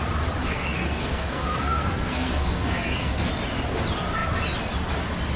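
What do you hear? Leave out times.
Small birds chirping and calling in the background, many short chirps throughout, over a steady low hum.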